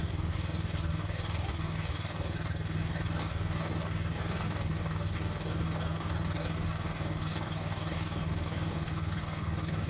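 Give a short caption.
The gasoline engine of a Norwood Frontier OS23 bandsaw sawmill running steadily.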